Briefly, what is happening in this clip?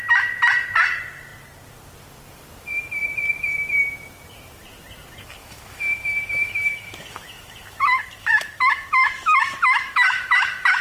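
Turkey calling, most likely a hunter's turkey call.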